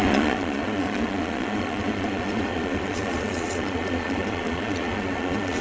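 Electric potter's wheel running, a steady motor hum with the wheelhead spinning at constant speed.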